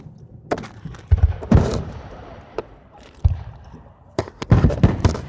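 Aerial fireworks bursting: a series of irregular bangs, several coming in quick succession near the end.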